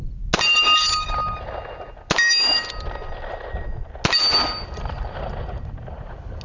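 Three revolver shots from an 1858 Remington New Army replica fitted with a Howell .45 ACP conversion cylinder, spaced about two seconds apart. Each shot is followed by the ringing of a struck steel plate target. The loads are light .45 ACP loads.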